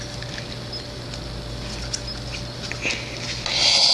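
Fingers working at a small plastic Play-Doh tub while trying to pry its lid open: faint, scattered clicks and scrapes of the plastic over a steady low room hum. Near the end, a louder, breathy, hiss-like noise swells up.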